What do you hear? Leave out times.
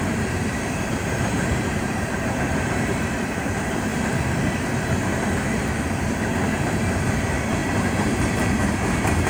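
A BNSF coal train's freight cars rolling steadily past, a continuous rumble of steel wheels on rail.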